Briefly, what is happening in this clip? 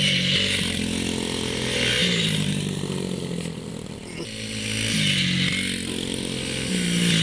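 Yamaha TT-R90 dirt bikes' small four-stroke single-cylinder engines running on a dirt track.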